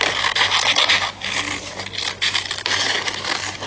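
Small scissors snipping through thin paper, with the paper rustling as it is turned in the hand; quiet, with a few sharper snips.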